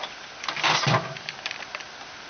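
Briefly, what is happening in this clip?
Handling noise from a clamp meter being moved and clamped around a cable.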